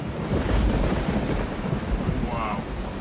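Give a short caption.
Thunder rumbling over steady rain.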